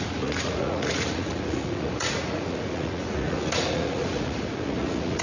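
Rapid blitz chess: the players slap the chess clock buttons in turn, four sharp clicks about one and a half seconds apart, with softer knocks of wooden pieces set down on the board. A low murmur of voices runs underneath.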